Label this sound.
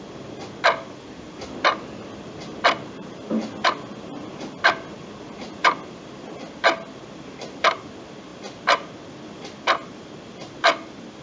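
clock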